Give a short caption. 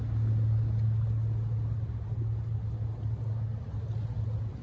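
Boat's outboard motor running steadily, a constant low hum, with water and wind noise around it.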